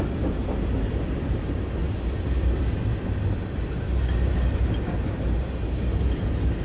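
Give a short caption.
Freight train cars (tank cars and hoppers) rolling steadily past: a continuous rumble of steel wheels on rail.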